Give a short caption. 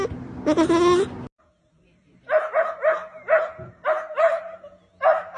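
A small dog whining in long, wavering high-pitched cries that rise and fall.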